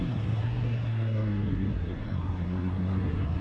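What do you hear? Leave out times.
Honda CB650R's inline-four engine heard from the saddle, its revs rising and falling repeatedly under the throttle at low speed.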